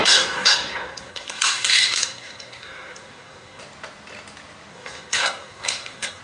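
Metal clunks and clicks as an electric motor is handled and set against a log splitter's steel pump mount: a loud knock at the start, a few lighter clicks in the first two seconds, then two more clicks later on.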